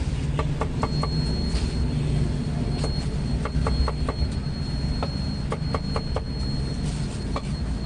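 Cleaver chopping cucumbers on a thick wooden chopping block: irregular sharp knocks, about two a second, over a steady low rumble of street traffic.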